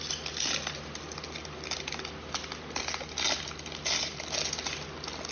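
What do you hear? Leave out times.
Trading-card value pack wrapper crinkling and tearing as it is ripped open by hand: several sharp crackles.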